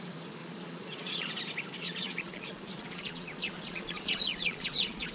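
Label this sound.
bird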